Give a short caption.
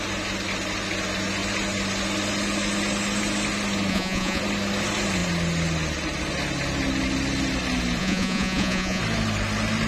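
Engine of a light truck loaded with oil-palm fruit bunches, labouring up a soft dirt climb and growing louder as it approaches.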